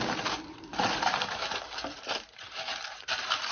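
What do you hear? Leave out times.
Packaging crinkling and rustling irregularly as the contents of a beauty subscription box are unpacked by hand.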